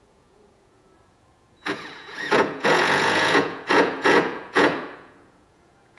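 Cordless drill driving screws into a plywood workbench top: two longer runs of the motor, then three short trigger bursts as the screw is run home.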